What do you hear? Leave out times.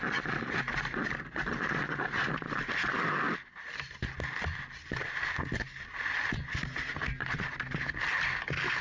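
A camcorder being lowered down a rusty well casing, scraping and knocking against the casing wall.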